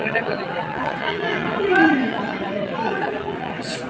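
Many voices talking and calling out at once: crowd chatter, with one louder falling call about two seconds in.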